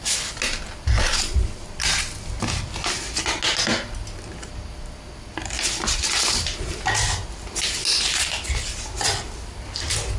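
Paper instruction leaflet from a Kinder Surprise egg being handled and turned over in gloved hands, with irregular rustling and crinkling and a quick run of sharp ticks about three and a half seconds in.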